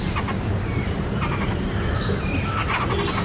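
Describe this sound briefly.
A flock of babblers calling with many short, scattered notes while feeding, over a steady low hum.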